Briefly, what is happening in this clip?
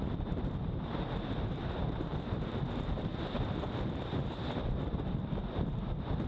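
Steady, loud wind rush buffeting the bike-mounted camera's microphone at highway speed. The Honda CBR250R's single-cylinder engine runs underneath it, and a steady high whine sits over it.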